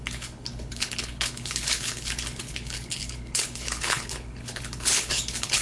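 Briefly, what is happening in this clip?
Foil wrapper of a 2012 Topps football jumbo card pack being torn open and crinkled in the hands.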